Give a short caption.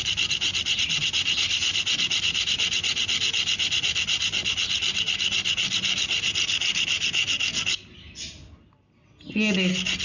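A hard lotus seed rubbed fast back and forth on sandpaper, a quick run of even scratching strokes. It is scarifying the seed's pointed end so that it will germinate.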